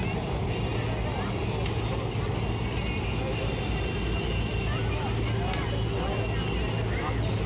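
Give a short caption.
Steady low drone of a boat engine.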